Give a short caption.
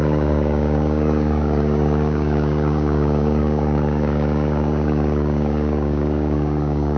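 Diesel tractor engine running hard.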